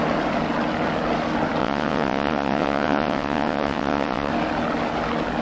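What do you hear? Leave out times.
Steady engine drone of a sightseeing boat under way.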